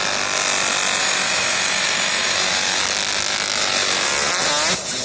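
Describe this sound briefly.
Laser engraving machine working on a metal plate: its drive motors whine in several tones that slide up and down as the head follows the curves, over a steady hiss.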